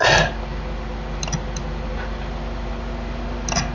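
Computer mouse clicks while picking a colour: one sharp, loud click about a quarter second in, then a few faint clicks later, over a steady low hum.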